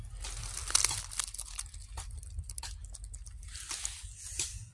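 Dry fallen leaves crackling and rustling as a hand moves through leaf litter on the ground, with a sharp crunch about a second in and another flurry of rustling near four seconds.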